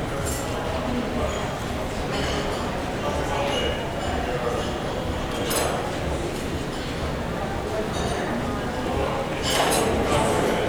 Soundscapes > Indoors
AMBPubl Midday mall area at the airport, cafe closeby, Christchurch, New Zealand
Recorded 12:02 20/12/25 Sitting in a hall with various stores, one of which is a cafe where from you can hear dishes clattering. Plenty of people walking in the corridor since its noon. Two announcements for people to come to the gates. Zoom H5 recorder, track length cut otherwise unedited.